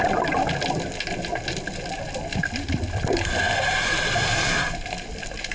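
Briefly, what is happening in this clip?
Scuba diver breathing underwater through a regulator.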